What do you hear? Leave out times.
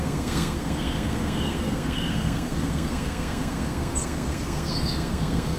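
Small wild birds chirping and twittering in short, high phrases scattered throughout, over a steady low background rumble.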